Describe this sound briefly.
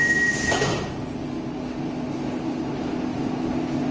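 Stockholm Metro C14 subway car's sliding doors closing at a station.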